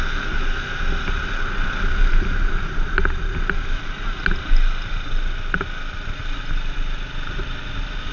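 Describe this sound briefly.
G-max 150 motorcycle riding along, heard from a helmet-mounted camera: a steady rush of wind on the microphone over the running engine and tyres on a wet road.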